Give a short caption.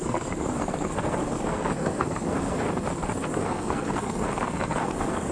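A vehicle driving along a wet road.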